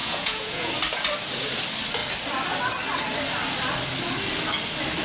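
Asari clams sizzling on a hot steel teppanyaki griddle under a steel dome lid: a steady frying hiss. A few sharp metallic clicks sound in the first three seconds.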